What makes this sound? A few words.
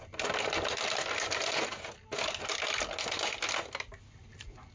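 plastic packaging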